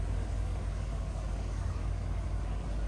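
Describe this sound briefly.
Diesel locomotive idling at a standstill: a steady, loud, low rumble.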